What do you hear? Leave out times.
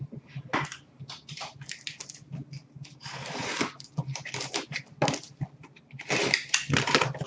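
Cardboard shipping cases being handled: scattered knocks and taps as the boxes are lifted and set down.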